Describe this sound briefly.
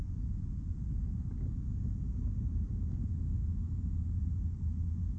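Steady low rumble of wind on the action camera's microphone.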